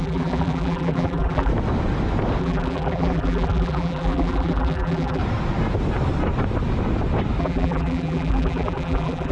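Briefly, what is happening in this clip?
Steady wind buffeting the microphone of a bike-mounted camera moving at riding speed.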